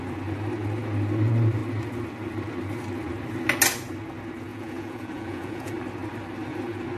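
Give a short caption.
Soup simmering in a stainless steel pot on the stove, with a steady low hum underneath.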